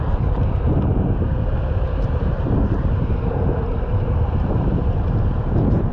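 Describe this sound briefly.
Steady wind rushing over the camera microphone, mixed with the rumble of longboard wheels rolling on asphalt.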